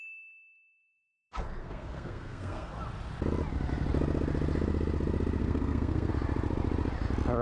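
A single chime-like ding that rings and fades over about a second. After a short silence a Suzuki V-Strom motorcycle engine cuts in, running at idle with an even pulse, and gets louder about three seconds in.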